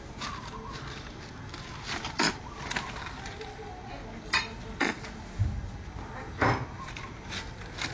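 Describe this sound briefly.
Pet squirrel giving short, sharp bark calls at irregular intervals.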